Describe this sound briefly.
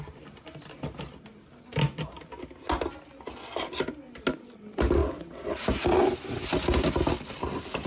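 A vacuum cleaner's clear plastic dust canister being emptied into a plastic garbage bag: scattered plastic knocks and rattles.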